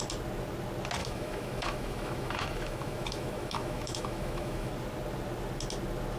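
Computer mouse buttons clicking: about ten scattered, sharp clicks at an irregular pace, with a quick double click near the end. A steady low hum runs underneath.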